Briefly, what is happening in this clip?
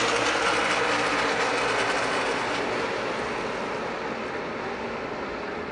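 A field of NASCAR Cup stock cars with V8 engines running past at speed, a loud, dense engine noise with shifting pitch.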